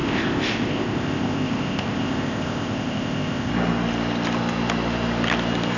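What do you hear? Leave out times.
Steady hum of a workshop machine's electric motor running at constant speed.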